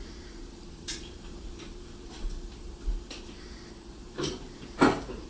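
Light, irregular clicks and taps of small fountain pen parts being handled and touched together, with a few louder taps near the end.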